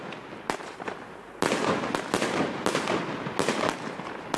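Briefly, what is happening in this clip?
A 45-shot kamuro firework battery (cake) firing shot after shot.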